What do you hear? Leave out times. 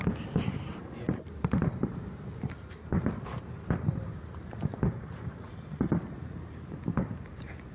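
Aerial fireworks bursting.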